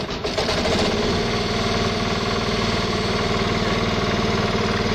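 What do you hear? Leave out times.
Garden tractor's electric starter cranking the engine with a rising whine.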